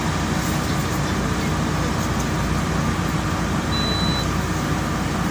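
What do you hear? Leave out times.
Inside a Solaris Urbino 12 III city bus, its engine idling steadily while the bus stands.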